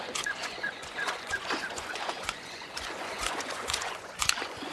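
A yacare caiman biting and working a fish in its jaws: irregular wet snaps and crunches, the loudest about four and a half seconds in. A series of short high chirps, about three a second, sounds through the first two seconds.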